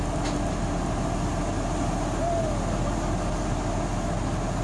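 Steady outdoor road-traffic noise with a low rumble. A faint click comes about half a second in, and a short tone that rises slightly then falls comes about two and a half seconds in.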